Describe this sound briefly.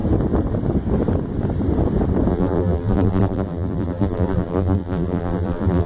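Strong wind buffeting the microphone, with occasional crackles, over heavy storm surf from an approaching hurricane breaking on the beach.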